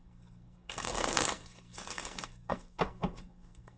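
A deck of oracle cards being shuffled by hand. A loud rush of shuffling comes a little over half a second in, then a string of short, quick card snaps follows.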